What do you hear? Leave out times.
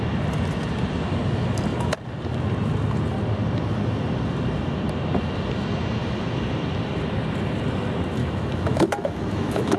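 Sharp knocks of SCA fighters' swords striking round shields and armour.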